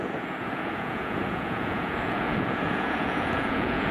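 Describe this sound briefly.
Airbus A320-family airliner's twin jet engines running as it rolls along the runway: a steady rushing jet noise with a faint steady whine in it, growing slowly louder.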